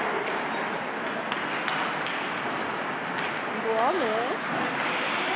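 Sounds of ice hockey play in a rink: a steady hiss of skates on the ice with a few sharp clicks of sticks and puck. About three and a half seconds in, a player gives a short shout that rises and falls.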